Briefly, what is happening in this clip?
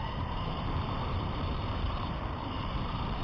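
Radio-controlled racing car heard from its own on-board camera: a loud, continuous rumble of road and wind noise with the motor's whine rising and falling as the throttle comes on and off through the corners.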